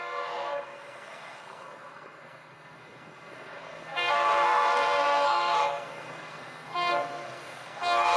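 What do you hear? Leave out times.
Diesel freight locomotive's air horn sounding the grade-crossing signal as the train approaches.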